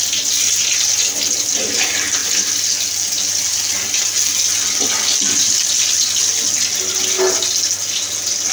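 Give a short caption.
Elephant foot yam fritters (ol bora) sizzling steadily in hot oil in a metal karahi. A metal spatula scrapes faintly against the pan a few times as the fritters are turned.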